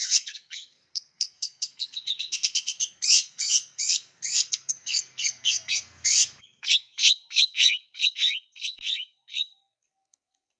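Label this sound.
shrike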